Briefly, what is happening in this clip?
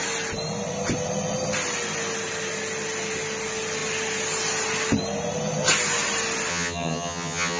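Numatic Henry canister vacuum cleaner running steadily, its motor whine wavering slightly in pitch over a strong rushing hiss of air, as the hose nozzle works over a cord fabric sofa. A few sharp clicks cut in.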